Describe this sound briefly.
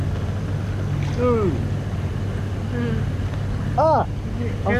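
Hot tub's pump motor running with a steady low hum under the churning of the jets.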